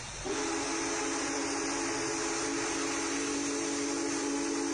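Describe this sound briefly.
Union Pacific Big Boy 4014 steam locomotive approaching. The noise of the oncoming train grows steadily louder.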